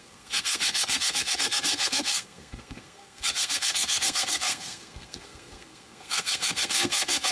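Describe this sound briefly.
A small ink-loaded sponge rubbed in rapid short strokes over the edges of cardstock, sponging ink onto the paper.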